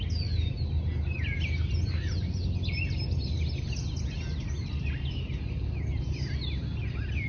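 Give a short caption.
Small birds chirping and singing, many short calls overlapping throughout, over a steady low hum.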